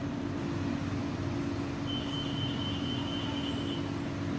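Inside a BTS Skytrain car moving slowly through a station: the steady hum and rumble of the train, with a thin high whine for about two seconds midway.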